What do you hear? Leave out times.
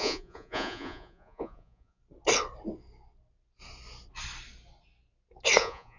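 A weightlifter's sharp, forceful breaths out through the mouth, one with each rep of a set of barbell preacher curls: about six short bursts.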